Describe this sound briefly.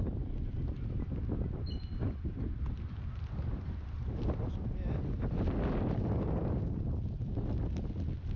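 Strong gusty wind buffeting the microphone: a loud low rumble that keeps swelling and easing.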